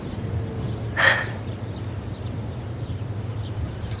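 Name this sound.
laughter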